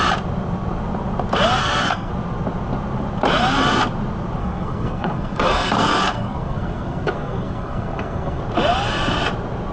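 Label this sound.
cordless drill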